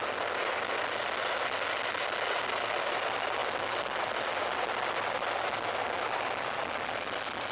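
Two Panavia Tornado jets' RB199 turbofan engines running at high power on the runway before a pair takeoff, a loud steady rushing sound.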